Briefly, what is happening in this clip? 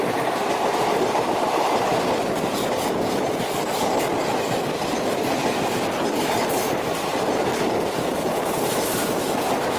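WDM3D diesel locomotive passing close alongside on the next track.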